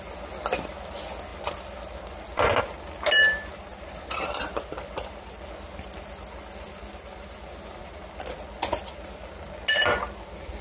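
About five sharp clinks and knocks of kitchenware against a pan of shredded cabbage while salt and pepper are shaken over it. The knocks come irregularly over several seconds, and two of them ring briefly.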